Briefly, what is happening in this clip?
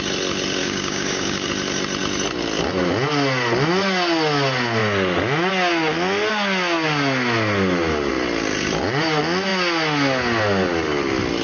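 Stihl MS 170 two-stroke chainsaw running: it idles steadily.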